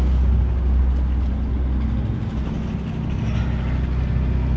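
A sailing yacht's inboard engine running steadily at low revs, a deep even hum, as the boat motors astern off a quay.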